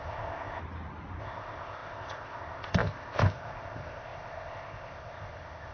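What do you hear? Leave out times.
Three sharp knocks.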